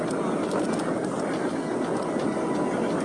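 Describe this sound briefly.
Steady wind noise buffeting the camera microphone on a moving mountain bike, with tyres rolling over a dirt trail and faint scattered clicks and rattles from the bike.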